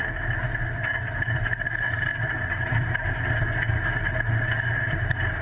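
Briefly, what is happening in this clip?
Tube-frame off-road buggy's engine running steadily as it drives down a dirt trail, with a steady whine above the engine note and tyre and dirt noise.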